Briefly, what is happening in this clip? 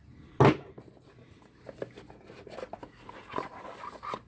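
Handling noise on a wooden workbench.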